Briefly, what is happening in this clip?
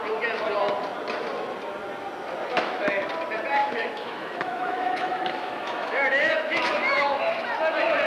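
Wheelchair rugby play on a hardwood gym floor: a ball bouncing, sport wheelchairs knocking and clattering, and indistinct voices echoing in the hall.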